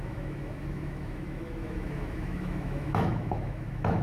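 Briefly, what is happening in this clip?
Heavy cleaver chopping meat on a wooden stump block.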